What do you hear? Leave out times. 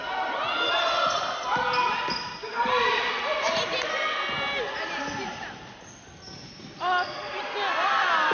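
Basketball game play in a large gym: a ball bouncing on the court floor, sneakers squeaking and players' voices calling out, all echoing in the hall.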